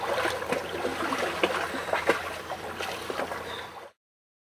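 Seawater sloshing and splashing around a person wading through it, with a few sharper splashes; the sound cuts off abruptly near the end.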